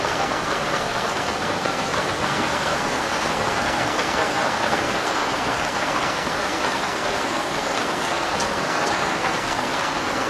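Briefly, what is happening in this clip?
Steady rain hissing during a thunderstorm.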